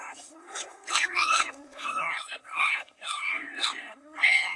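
Newborn Great Pyredane puppies (Great Dane × Great Pyrenees crosses) crying: a string of high, arching squeals and whines, about two a second and often overlapping.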